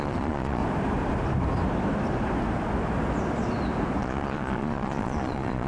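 Wind buffeting the microphone with a steady low rumble, and small birds calling in short, high, falling chirps scattered throughout.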